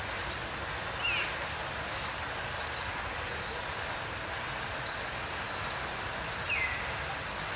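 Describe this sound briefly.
Forest ambience.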